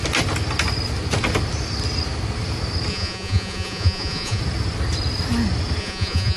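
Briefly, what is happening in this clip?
Insects chirping in a high, pulsing trill over a steady low rumble.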